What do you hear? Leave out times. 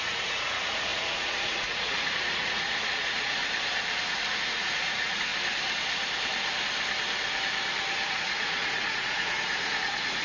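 Vertical band sawmill cutting a hardwood beam on its rail-mounted log carriage: a steady, even, high hiss of the blade running through the wood, with no breaks.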